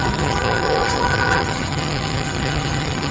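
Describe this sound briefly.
Steady hiss of a high-pressure washer jet from a 300-bar triplex plunger pump spraying a motorcycle, over street traffic noise.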